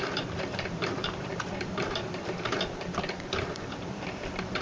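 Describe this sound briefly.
Model stationary engines built from K'nex, Lego and Duplo running: a steady clatter of light plastic clicks and ticks from the moving parts.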